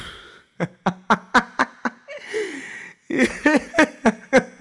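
A man laughing hard, in quick repeated 'ha' bursts of about four a second, with a long laugh falling in pitch in the middle.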